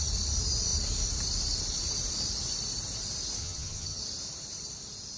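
Rainforest insect chorus: a steady, high-pitched trilling over a faint low rumble, fading out gradually.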